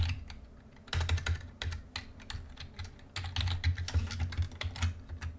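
Typing on a computer keyboard: quick runs of keystrokes in several short bursts, with brief pauses between them.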